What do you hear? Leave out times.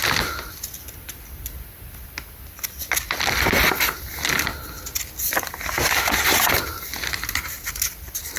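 Pages of an old book or photo album being handled and turned.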